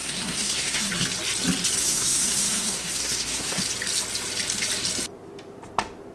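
Kitchen faucet running, its water stream splashing over potatoes being rinsed by hand in the sink. The water cuts off about five seconds in, and a single light knock follows a second later.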